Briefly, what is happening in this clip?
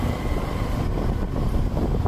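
Motorcycle riding uphill, its engine running steadily under heavy wind noise on the microphone.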